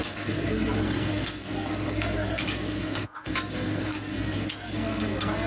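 Food sizzling on a hot teppanyaki flat-top griddle, with irregular sharp clicks and scrapes of a metal spatula on the steel as the chef works a heap of fried rice.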